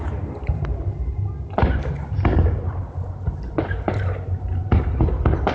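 Aerial fireworks shells bursting: an irregular string of about eight or nine sharp bangs, some close together, over a steady low rumble.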